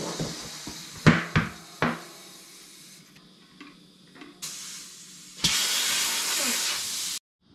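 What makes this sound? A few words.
tyre inflation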